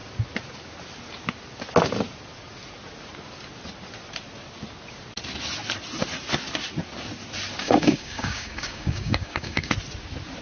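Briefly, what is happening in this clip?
Rough stones being set down and pressed into wet mud: irregular sharp clacks and knocks of rock on rock, a dozen or so scattered through, some in quick runs of two or three.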